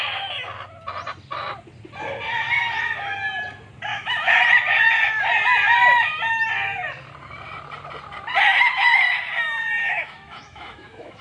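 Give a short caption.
Many tethered gamecocks crowing one after another and over each other, almost without a break, with a few short lulls.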